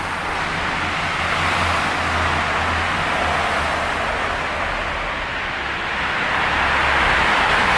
under a railroad flyover over Hetmanska str.
14 November 2010, 11:47